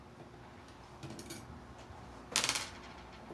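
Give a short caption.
Screwdriver and screws clicking against a metal light-switch cover plate as it is unscrewed and taken off the wall.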